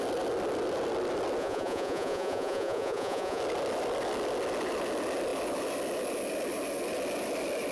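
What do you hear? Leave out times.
Home-built gas turbine engine running loudly and steadily.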